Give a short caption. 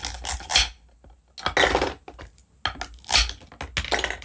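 Plastic play food and a toy knife tapping, clacking and scraping on a wooden cutting board in quick runs of clicks, as toy vegetables are cut and handled.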